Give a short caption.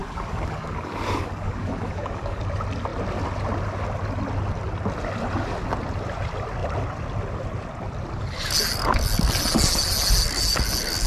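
Steady outdoor background noise.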